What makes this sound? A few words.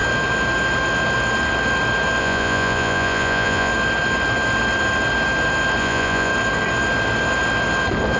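blower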